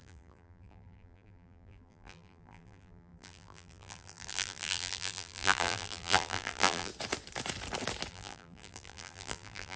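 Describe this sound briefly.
Bowman University Chrome trading-card pack wrappers being torn open and crinkled, in two long crackling bouts with small handling clicks between them.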